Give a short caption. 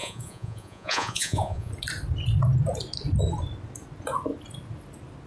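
A person eating close to the microphone: wet chewing, lip smacks and finger-sucking while eating rice and fish curry by hand.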